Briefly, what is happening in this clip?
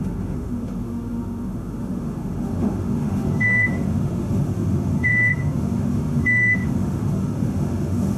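Otis elevator car rising with a steady low hum.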